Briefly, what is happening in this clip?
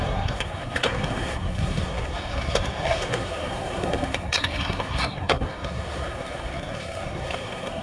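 Skateboard wheels rolling on smooth concrete, with several sharp clacks of the board.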